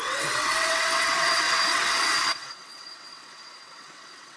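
Vacuum cleaner switched on, its motor whine rising as it spins up over a loud rush of air, sucking milling chips out of freshly engraved Corian. About two and a half seconds in the rush of air drops sharply while the motor keeps running at a steady pitch.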